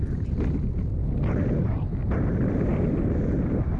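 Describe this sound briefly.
Loud, steady wind buffeting the camera microphone: the rush of air from the paraglider's forward flight, deep and rumbling, with no engine tone in it.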